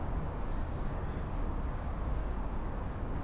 Vila Franca de Xira, Portugal - tube resonance
recorded inside a metallic ventilation tube while the train passes by. recorder:M-audio Microtrack+ Canford Audio MS preamp, microphone Akg- blue line with hyper cardioid capsule
11 April, 16:47